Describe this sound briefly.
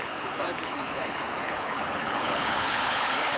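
A CC-115 Buffalo's twin turboprop engines at takeoff power as it lifts off and climbs out.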